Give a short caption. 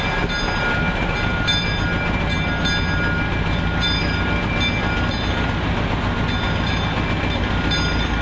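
Plymouth gasoline switcher locomotive's engine running steadily.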